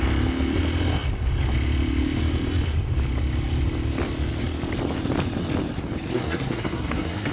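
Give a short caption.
Motorcycle engine running while riding along a dirt road.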